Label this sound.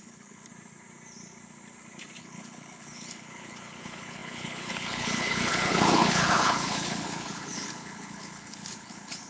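vehicle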